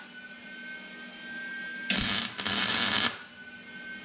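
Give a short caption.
Lincoln Easy-MIG 140 MIG welder laying short stitch welds.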